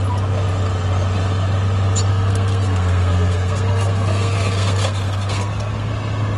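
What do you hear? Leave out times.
Heavy diesel earthmoving machinery running steadily at a constant engine note.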